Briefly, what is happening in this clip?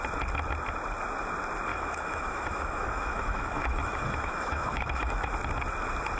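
Steady rushing noise of river water, with wind buffeting the microphone in an uneven low rumble.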